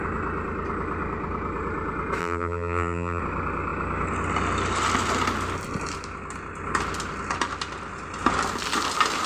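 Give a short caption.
Tractor engine running steadily while hitched to a loaded gravel trolley.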